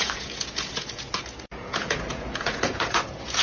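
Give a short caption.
Handmade paper and cardboard dragon puppets' jaws being snapped open and shut in runs of quick clacks, with crinkling of the taped paper.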